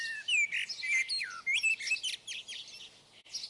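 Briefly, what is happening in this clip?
Male Eurasian blackbird singing.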